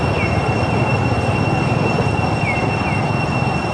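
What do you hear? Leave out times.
Outdoor ambience.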